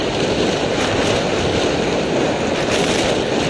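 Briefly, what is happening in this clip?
Wind rushing over the microphone of a camera on a road bike riding at speed.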